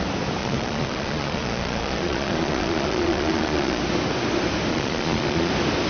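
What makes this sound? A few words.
sea waves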